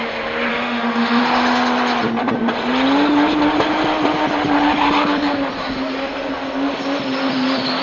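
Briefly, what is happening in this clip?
BMW E30 sedan doing donuts: the engine is held at high revs while the rear tyres spin and squeal.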